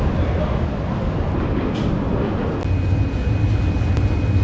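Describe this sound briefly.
Loud, steady low rumble of the Staten Island Ferry and its boarding noise.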